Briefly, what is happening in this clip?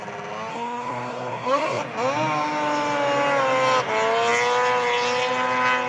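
Racing snowmobile engines running hard at high revs.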